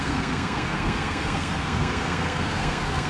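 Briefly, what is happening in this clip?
Diesel engines of heavy earthmoving machines, bulldozer and dump trucks, running steadily under load.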